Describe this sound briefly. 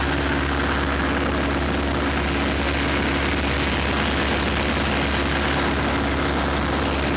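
Piper PA-17 Vagabond's engine and propeller running steadily in flight, heard from inside the cockpit.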